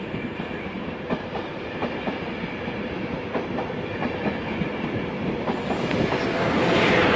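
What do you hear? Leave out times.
LNER InterCity 225 passing through at speed: its Mark 4 coaches make a steady rush of wheels on rail with scattered clicks over the rail joints.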